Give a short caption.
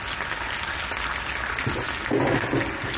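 Bacon strips frying in a skillet: a steady sizzling hiss of hot fat with frequent sharp pops and spatters.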